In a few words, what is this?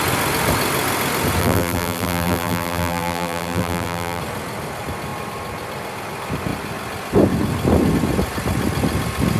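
tractor engine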